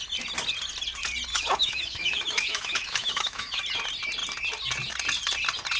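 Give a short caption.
A brood of desi chicks peeping constantly in many overlapping high chirps, with quick sharp ticks of beaks pecking at a steel feed tray.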